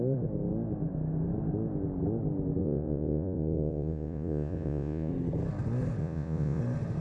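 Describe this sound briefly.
Snowmobile engine running through a tight trail, its pitch rising and falling constantly with the throttle.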